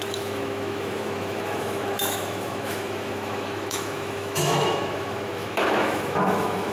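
A few light clinks and knocks of a small steel spice cup against a glass mixing bowl and a stainless steel worktop, the loudest about six seconds in, over a steady low hum.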